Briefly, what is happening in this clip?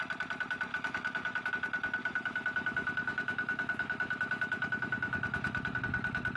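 Single-cylinder diesel engine of a two-wheel walking tractor chugging under load as it pulls a trailer heavy with rice sacks.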